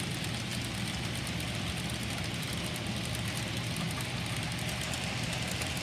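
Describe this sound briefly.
Model trains running on a layout: a steady mechanical running noise with a low hum underneath.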